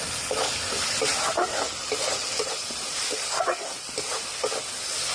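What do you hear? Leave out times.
Onion, ginger-garlic paste and freshly added ground cumin and chilli sizzling in hot oil in a kadai as a flat metal spatula stirs and scrapes them, frying the masala down.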